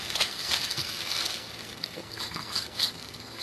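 Dry leaf litter rustling and crackling under a ewe and her newborn twin lambs as they shift their feet, with scattered small crackles.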